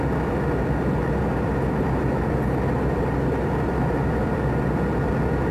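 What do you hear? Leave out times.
Airbus A320 in flight, heard from a cabin window seat beside the engine: a steady engine and airflow drone.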